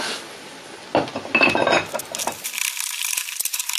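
Steel parts clinking and rattling as a threaded rod is handled and fitted into a cast-iron bracket on a metal workbench, with a sharp knock about a second in and a run of small metallic clicks after it.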